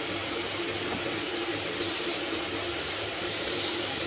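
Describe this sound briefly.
Hand-held sandblast gun blasting abrasive at a rusty metal part inside a blast cabinet.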